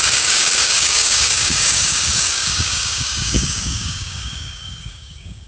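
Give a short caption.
Aerosol can of Slime tire sealant discharging through its hose into a tire's open valve stem, valve core removed. A faint hiss.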